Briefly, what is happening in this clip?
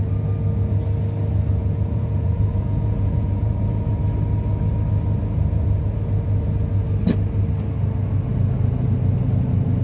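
Scania K360's rear-mounted DC13 five-cylinder diesel heard from inside the coach's cabin while driving, a steady low drone with road noise.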